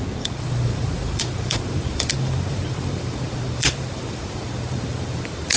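Sparse, irregular small metallic clicks of a hook pick working the pins inside a six-pin Abus 72/40 padlock held under light tension, with two louder clicks about three and a half seconds in and near the end.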